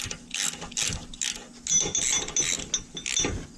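Hand socket ratchet clicking in repeated strokes as bolts are turned out to remove a pickup's tow hooks, with a few ringing metal clinks about halfway through.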